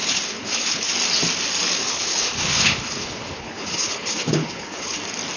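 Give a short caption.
Clear plastic bag and bubble wrap crinkling and rustling steadily as they are pulled off a new inkjet printer, with scattered sharper crackles.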